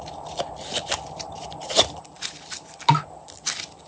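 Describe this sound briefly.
Blue slime squeezed and pulled out of a small plastic bottle.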